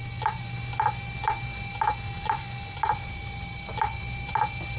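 Fujitsu 2.5-inch IDE laptop hard drive clicking about twice a second, with a short pause near the middle, over a faint steady whine. The repeated head clicking is typical of a failing drive's "click of death", its heads unable to read and retrying over and over.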